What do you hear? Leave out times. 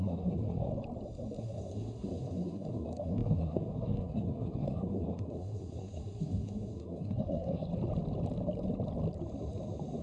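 Underwater ambience.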